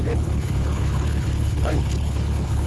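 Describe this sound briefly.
Honda CB750K4's air-cooled inline-four engine idling steadily and loudly.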